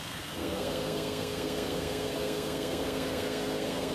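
A motor running steadily: a droning hum of several steady pitches that comes in about half a second in.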